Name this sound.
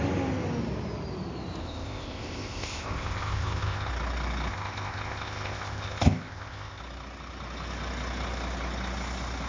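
truck engine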